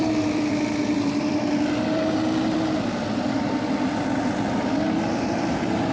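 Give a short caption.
JCB backhoe loader's diesel engine running under load as the machine works through mud, a steady drone that dips and rises in pitch a few times.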